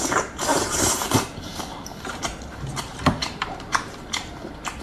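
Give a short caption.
Close-miked chewing and biting of boiled prawn meat, a steady run of small wet mouth clicks.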